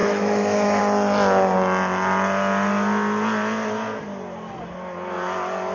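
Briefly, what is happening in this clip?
Rally car engine running hard at high revs as the car passes and pulls away up the stage.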